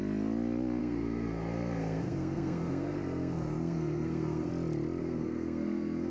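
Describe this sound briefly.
Motorcycle engine running continuously.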